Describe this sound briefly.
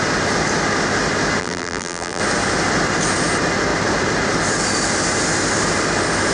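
Corrugated box production line running steadily.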